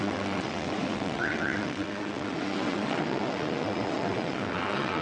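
Steady low hum of bakery machinery running, with two short squeaks about one and a half seconds in.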